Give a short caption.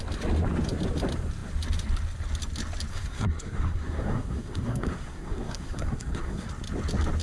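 Mountain bike rolling downhill over a rocky dirt trail, its frame and parts rattling and clattering over stones while wind buffets the camera microphone.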